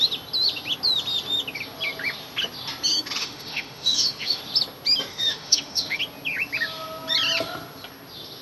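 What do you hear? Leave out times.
Oriental magpie-robin singing: a long, varied run of quick whistled and chattering notes.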